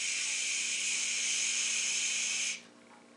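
A person shushing: one long, steady "shhh" lasting about three seconds.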